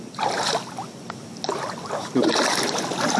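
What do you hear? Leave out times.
A hooked fish thrashing and splashing at the surface of shallow creek water as it is landed in a hand net.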